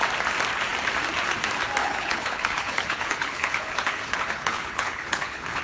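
Audience applauding after a tenor saxophone performance ends, the clapping slowly thinning and dying away near the end.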